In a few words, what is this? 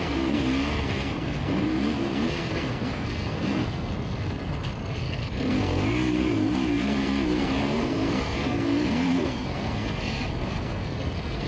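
dirt bike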